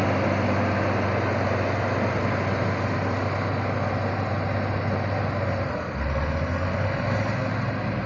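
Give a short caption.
Caterpillar motor grader's diesel engine running steadily under load as its blade spreads and levels gravel, with a continuous low hum and gravel grinding beneath the blade and tyres.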